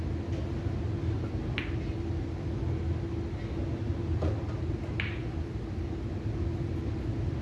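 Sharp clicks of pool balls: one about one and a half seconds in as the cue plays the shot, and two more around four and five seconds in. They sit over the steady hum and rumble of the room's ventilation.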